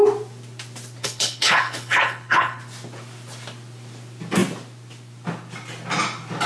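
A dog barking repeatedly in short, separate barks, over a steady low hum.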